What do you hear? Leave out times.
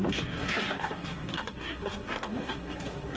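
Eating utensils and a serving spoon clinking and knocking against plates and a cooking pot during a meal.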